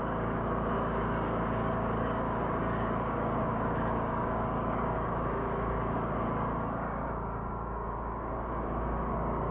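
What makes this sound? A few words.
jetter engine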